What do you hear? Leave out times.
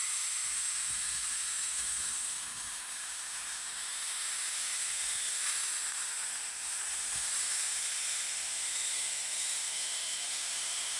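Saker battery-powered mini chainsaw cutting through a plum tree limb about 4 inches thick: a steady electric motor whine and chain rasping through the wood. It starts abruptly at full speed and runs without bogging down, an easy cut.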